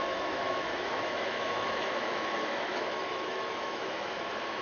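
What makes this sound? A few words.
robot vacuum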